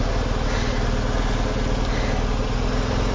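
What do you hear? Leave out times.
BMW R 1250 GS motorcycle's boxer-twin engine running steadily while riding, over a low rumble of road and wind noise.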